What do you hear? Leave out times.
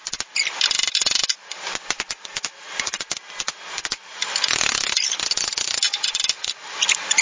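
Pointed end of a homemade dent-pushing tool scraping and clicking against the inside of a dented metal gas filler neck as it is worked to force the dent out.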